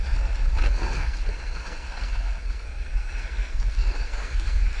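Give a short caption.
Shallow river water rushing and babbling around a kayak's hull as it moves through a rocky riffle, with scattered small splashes over a steady low rumble.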